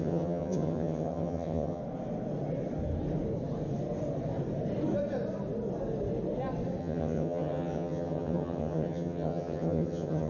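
Indistinct voices of several people talking at once, a steady murmur of conversation with no clear words.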